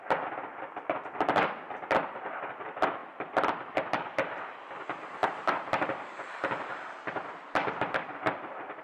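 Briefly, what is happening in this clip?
Aerial firework shells bursting in a display.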